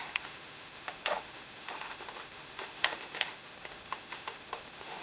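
Banana plugs on test leads being pulled from and pushed into the front-panel input jacks of a Keithley 2015 multimeter, with the leads knocking about: a string of small irregular clicks, the sharpest right at the start.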